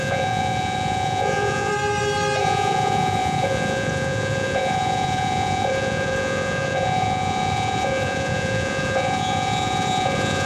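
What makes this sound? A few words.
level crossing alarm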